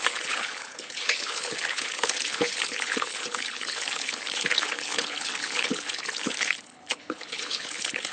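A hand mixing strips of stingray in a wet egg-and-flour marinade in a stainless steel bowl: steady wet squishing with small clicks against the bowl, pausing briefly about six and a half seconds in and then going on more quietly.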